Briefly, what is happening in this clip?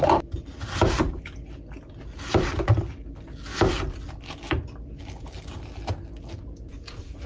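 Baking paper crinkling and rustling as a thick toast sandwich is wrapped, with a knife scraping sauce onto toasted bread.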